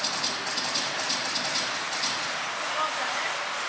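A pack of 1/10-scale 2WD modified-class electric RC buggies racing together, their motors and tyres making a steady wash of noise, with a fast ticking in the first couple of seconds.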